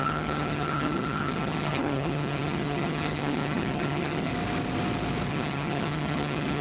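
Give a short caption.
Heavy forging machinery running: a forging manipulator and hydraulic forging press making a loud, steady din with a constant whine.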